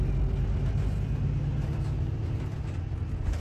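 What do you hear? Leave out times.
Cabin sound of a VDL Berkhof Ambassador city bus with a Voith automatic gearbox pulling away and driving: a steady low engine and drivetrain rumble.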